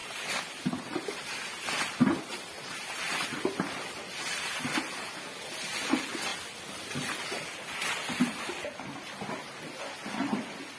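Floodwater being bailed by hand: repeated splashing and sloshing as water is scooped up with plates and a plastic can and poured out, with irregular splashes roughly once a second.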